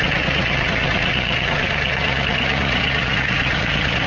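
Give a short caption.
Kubota B1600 compact tractor's three-cylinder diesel engine idling steadily.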